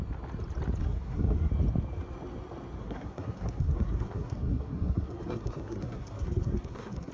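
Wind buffeting the microphone on a moving golf cart, a gusty low rumble over the cart's running and rolling noise.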